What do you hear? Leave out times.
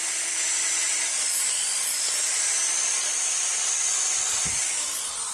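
Corded electric drill spinning a wire wheel against a cast-iron brake caliper, scouring off rust and grime loosened by a vinegar soak: a steady high whine over scratchy brushing.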